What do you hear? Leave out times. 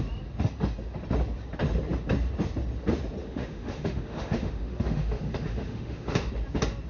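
Coach wheels of the Howrah–Chennai Mail Special running over track, with a steady low rumble and irregular sharp clacks as the wheels cross rail joints and junction points. Heard from the coach's open side.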